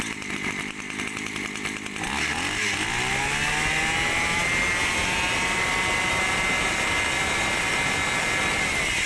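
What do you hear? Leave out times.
Mitsubishi T170 two-stroke brush-cutter engine (33 cc, 37 mm bore, top-mounted fuel tank) running loud.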